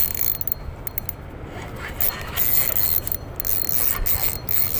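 Spinning reel being cranked to bring in a hooked fish, its gears and line winding with an uneven whirring scrape. It eases off about a second in and picks up again around two seconds in.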